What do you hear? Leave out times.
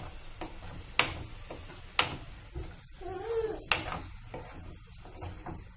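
Metal spoon knocking and scraping against a kadhai as frying masala is stirred: a few sharp knocks over a faint sizzle.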